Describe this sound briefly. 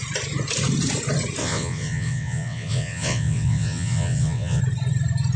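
Motorcycle engine running steadily at low road speed, with scattered rattles and knocks as the bike jolts over a rough, stony dirt road.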